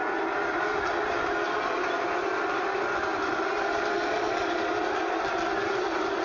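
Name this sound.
race cars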